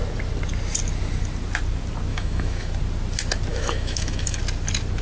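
Scattered small clicks and taps from hands handling a Nikkor 85mm f/2 lens and a metal precision screwdriver on a tabletop. The loudest are two quick clicks about three and a half seconds in, followed by a run of light ticks.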